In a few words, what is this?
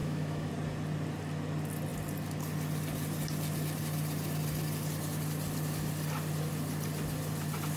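hum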